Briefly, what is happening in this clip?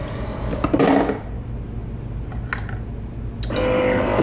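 Plastic clicks and clunks of a Nespresso Vertuo Plus coffee machine's lid being opened by hand and shut again.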